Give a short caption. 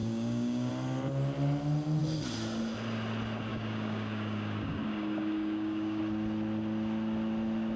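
Stage 2 tuned Audi S3 8V's turbocharged 2.0-litre four-cylinder, fitted with a cold air intake and downpipe, running loud under way.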